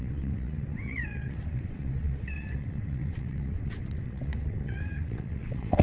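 A cat meowing three times, short high calls a second or two apart, over a steady low rumble. A single sharp knock comes about half a second before the end and is the loudest sound.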